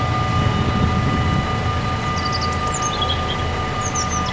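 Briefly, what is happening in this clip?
Dutch level-crossing warning bells ringing steadily while the half-barriers lift after the train has passed, over the low rumble of idling car engines.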